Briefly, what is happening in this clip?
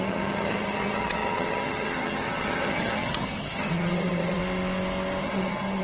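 KTM X-Bow Elite race car's turbocharged four-cylinder engine under hard driving on track.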